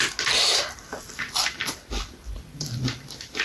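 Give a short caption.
Chewing and crunching of a mouthful of puffed rice (muri) mixed with chicken curry, many short crisp crunches and wet mouth sounds.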